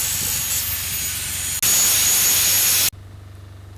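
Electric arc torch working on steel pipe, a loud steady hiss with a brief break near the middle, stopping abruptly about three seconds in.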